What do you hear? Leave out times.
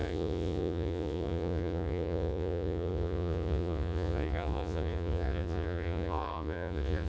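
A steady engine drone that holds one pitch throughout, with people's voices over it at times.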